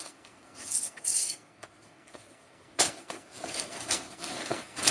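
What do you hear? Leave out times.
Thin split-bamboo strips clattering and clicking against one another as they are picked up from a pile and gathered into a bundle.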